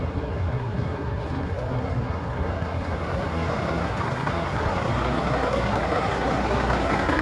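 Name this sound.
truck engine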